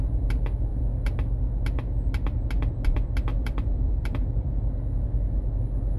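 Laptop keys clicking, about three presses a second, irregular, stopping about four seconds in. A steady low rumble runs underneath.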